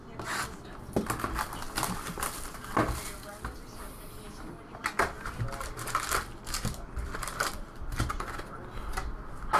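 Cardboard hobby box being opened and its foil-wrapped trading card packs pulled out and set down on a table: irregular crinkles of foil, light taps and clicks of handling.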